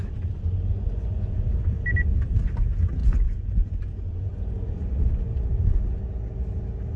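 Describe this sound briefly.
Steady low road and engine rumble inside a car's cabin while driving slowly.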